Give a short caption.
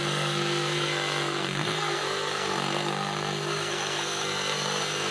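DeWalt DCS335 cordless barrel-grip jigsaw with a Diablo fast-cutting wood blade, running steadily while it is forced through 1¼-inch-thick maple. Its pitch dips briefly several times as the blade loads up in the cut.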